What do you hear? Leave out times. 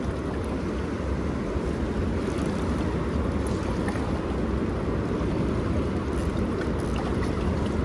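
Steady rush of fast, turbulent river water below a dam, with wind rumbling on the microphone.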